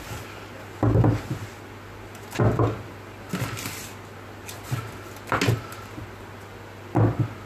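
Several sharp knocks on a wooden desktop, irregularly spaced a second or more apart, some coming in quick pairs.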